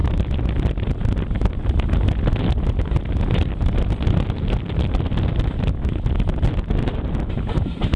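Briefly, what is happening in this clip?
Heavy wind buffeting the microphone held out of a moving train's window, with the train's running noise underneath.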